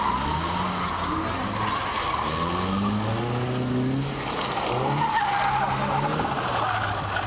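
Lotus Seven-style kit car drifting: its engine revs rise and fall repeatedly while the rear tyres squeal as they slide, the squeal loudest at the start and again a little past the middle.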